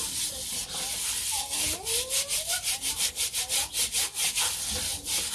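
Brush scrubbing a shower head held down in a bucket of descaling solution, in quick, even back-and-forth strokes of about five a second.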